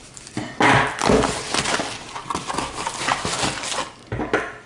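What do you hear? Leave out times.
Cardboard shipping box being opened by hand: a knife slitting the packing tape.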